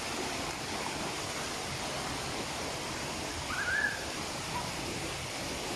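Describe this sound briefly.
Water of a small forest stream rushing over rocks and little cascades.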